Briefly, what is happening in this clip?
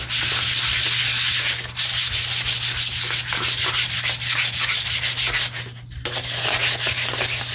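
Light hand sanding of a cured polyurethane finish on a segmented maple vessel with 320-grit sandpaper, a scuff-sand between coats.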